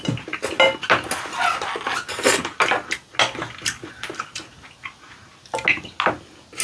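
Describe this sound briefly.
Wooden spoons scraping and clinking against ceramic bowls and chopsticks tapping during a meal, in irregular clicks and scrapes with short noisy stretches between.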